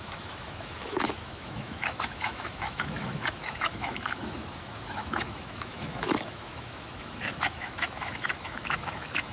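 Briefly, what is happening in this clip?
Giant panda crunching and chewing a fresh bamboo shoot: scattered crisp snaps and bites.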